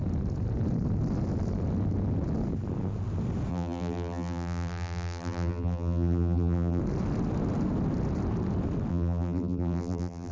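Freefall airflow rushing over the camera's microphone: steady, loud wind noise heaviest in the low range, easing slightly near the end.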